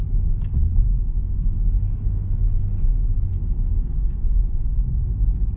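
Steady low rumble of a 2022 Mitsubishi Xpander Ultimate CVT heard from inside the cabin, engine and tyre noise together as it climbs at a steady speed, with a few faint ticks.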